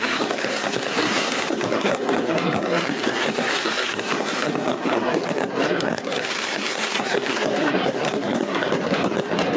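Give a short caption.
Aerial fireworks going off in a dense, continuous barrage of rapid bangs and crackling.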